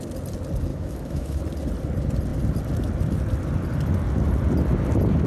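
Longboard wheels rolling over an asphalt path, a steady rumble that grows louder in the second half.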